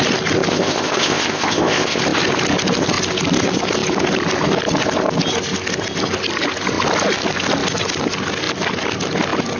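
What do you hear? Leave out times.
A small fishing boat's engine running steadily at idle, with frequent irregular knocks and clatters of gear on deck.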